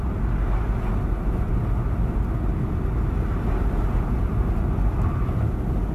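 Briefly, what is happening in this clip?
Steady low rumble of road and tyre noise inside the cabin of a car driving along a highway.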